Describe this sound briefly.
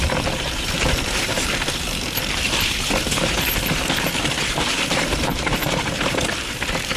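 Mountain bike riding over a rough trail: a steady clatter of knocks and rattles over a heavy rumble.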